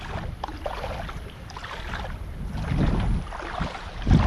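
Water sloshing and swirling around legs as people wade slowly through deep pond water with a soft mud bottom, swelling louder about three seconds in and again near the end.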